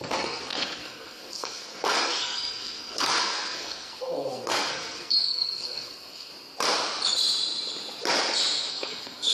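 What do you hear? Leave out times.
Badminton rally.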